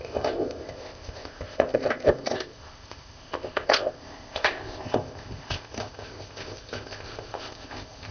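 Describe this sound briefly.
Flat-blade screwdriver prying and working at a built-in convection microwave's trim bezel: faint, scattered scrapes, creaks and small clicks at irregular moments.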